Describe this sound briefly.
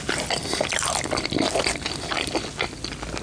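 Close-miked chewing of a slider sandwich, with sharp mouth clicks and smacks at irregular intervals.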